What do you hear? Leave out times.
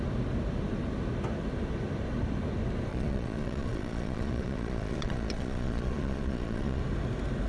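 Car driving slowly on a wet road, heard from inside the cabin: a steady low rumble of engine and tyres.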